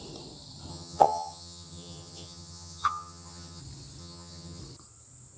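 A steady high insect chorus, crickets or similar, in a sunny garden, broken by two sharp clicks about a second and a half and two and a half seconds in, the first with a brief ringing note. The background cuts off suddenly about four and a half seconds in.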